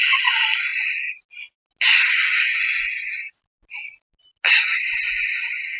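A woman's three long, breathy gasps of mock shock, without voice, each about a second and a half long and fading away. A short click near the end.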